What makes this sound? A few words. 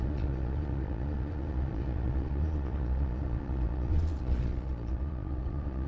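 bus engine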